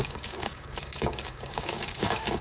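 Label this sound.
jewellery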